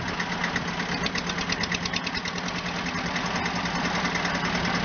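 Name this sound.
tractor engine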